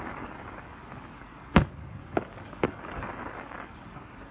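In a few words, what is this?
fireworks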